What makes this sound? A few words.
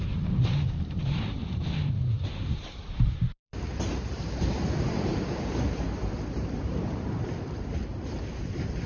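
waves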